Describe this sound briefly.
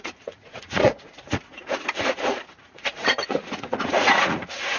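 Irregular clatter and rustling of small objects being handled, picked up and put down while tidying a room by hand.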